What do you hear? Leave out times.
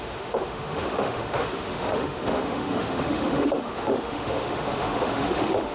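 Nagano Electric Railway 1000 series electric train rolling slowly past on its articulated bogies.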